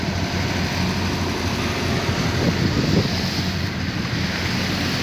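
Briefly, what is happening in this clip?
Steady rush of water and wind against the microphone from a moving fishing boat, over a low steady engine hum.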